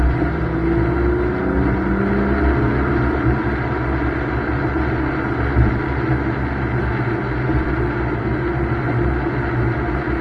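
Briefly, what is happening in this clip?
BMW M2's turbocharged straight-six engine running under way on a wet track, a steady low drone with road noise.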